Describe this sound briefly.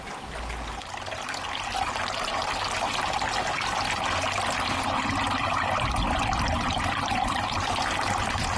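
Small solar-powered garden fountain running: thin streams of water falling from the rim of its umbrella into the basin, a steady splashing trickle.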